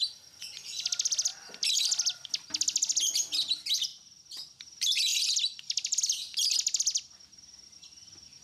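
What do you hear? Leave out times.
A caged ciblek gunung, a small prinia, singing in repeated high-pitched trills of very rapid notes.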